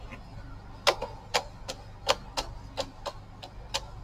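A series of about ten light, sharp clicks at an uneven pace, roughly three a second, beginning about a second in.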